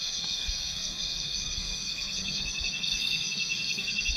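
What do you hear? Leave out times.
Crickets chirping in a steady night chorus, several trills at different pitches overlapping without a break.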